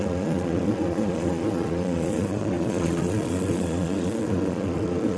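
JCB 3DX backhoe loader's diesel engine running steadily under load while the backhoe digs out a brushy earthen field boundary, heard from the operator's cab.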